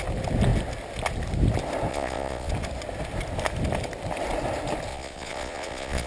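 Footsteps of trail runners jogging uphill on a dry, stony dirt trail, with a crunch of grit at some strides, over low thumps of wind and handling on the moving microphone.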